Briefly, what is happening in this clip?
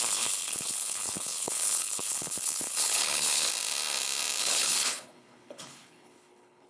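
MIG welder arc on steel square tubing: a short burst.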